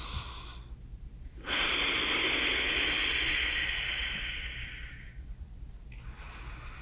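A woman breathing audibly through a yoga bridge-pose cycle: a long breath out starts about one and a half seconds in and fades away over some four seconds as she lowers her hips, then a softer breath in begins near the end as she starts to lift again.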